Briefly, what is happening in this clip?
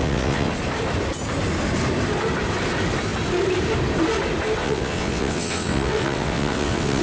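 Freight cars of a mixed freight train rolling past at a level crossing, their wheels clattering steadily over the rail joints.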